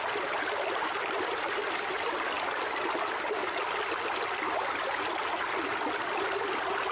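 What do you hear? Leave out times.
Water rushing steadily over a stepped concrete spillway, an even, unbroken rush of flowing water.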